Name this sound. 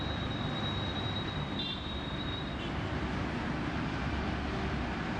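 machinery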